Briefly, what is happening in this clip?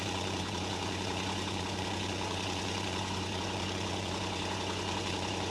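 Stage 2 tuned Audi RS6 twin-turbo V8 heard from inside the cabin, accelerating hard with its pitch climbing and dropping at each gear change. After a brief break, the engine comes in with a burst of revs that falls away into a steady idle.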